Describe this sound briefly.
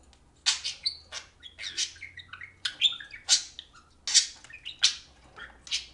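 Pet budgerigars chattering.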